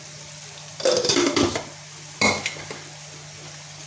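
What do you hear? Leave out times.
A steel bowl knocking against the rim of a frying pan.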